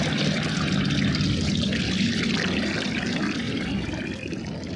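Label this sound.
water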